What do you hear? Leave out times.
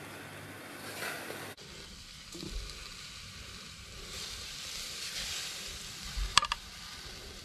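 Rump steak sizzling steadily on a charcoal grill.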